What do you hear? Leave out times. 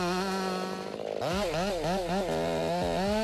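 Two-stroke chainsaw running at high revs while cutting wood. Its engine note sags and recovers several times.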